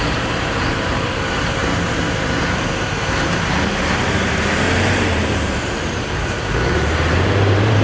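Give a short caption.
Fire trucks' engines running along a roadside under a steady wash of noise.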